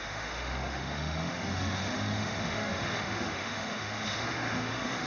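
Land Rover Defender engine pulling the truck through a shallow river ford and up the bank, its pitch rising about a second or two in as it takes the climb, over a steady hiss of rushing water.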